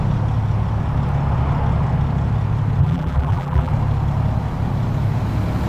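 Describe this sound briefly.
Caterpillar C15 ACERT diesel of a Peterbilt 379 running steadily under way, a low, even drone with no change in revs.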